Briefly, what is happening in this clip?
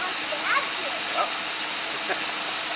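Parked car idling quietly: a steady low hum under a hiss.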